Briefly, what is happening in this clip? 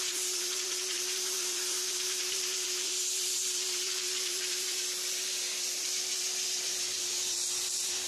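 Vacuum cleaner running steadily with a constant whine as it draws suction through the vacuum-forming box.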